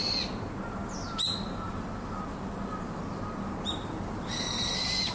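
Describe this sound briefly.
Forest birds calling over and over, high-pitched whistled calls coming in runs throughout.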